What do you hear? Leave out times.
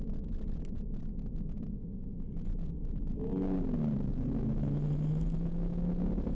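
2010 Ford Focus RS's turbocharged 2.5-litre five-cylinder engine heard from inside the cabin on track, over a heavy rumble.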